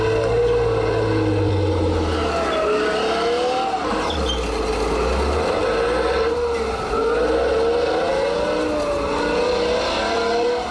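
Chieftain tank's Leyland L60 engine labouring and its tracks churning through deep mud, with a whine that wavers up and down over a low rumble. The tank is limping along with one of its gears gone.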